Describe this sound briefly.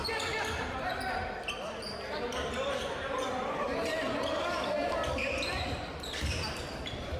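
Basketball being dribbled on a hardwood gym floor amid shouting voices of players and spectators, all echoing in a large gym.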